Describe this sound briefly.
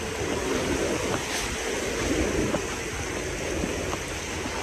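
Small Mediterranean waves breaking and washing up a sandy beach in a steady rush of surf, with faint voices of people in the background.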